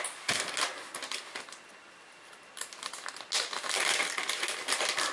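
Clear plastic parts bag crinkling as it is handled, in two spells with a short pause in the middle; the second spell is louder.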